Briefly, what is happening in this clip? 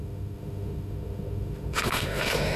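Mostly near silence.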